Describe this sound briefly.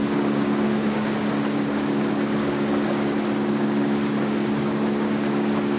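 Tour boat's motor running steadily while under way, a constant hum over a steady rushing noise of water and wind.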